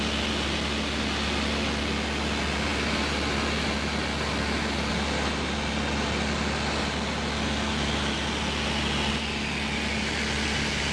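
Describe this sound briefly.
Cessna 152's four-cylinder Lycoming engine and propeller droning steadily in flight, heard inside the cabin, with a steady hiss of air rushing past.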